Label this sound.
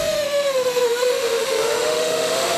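racing drone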